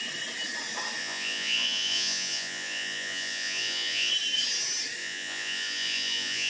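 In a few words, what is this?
animal calls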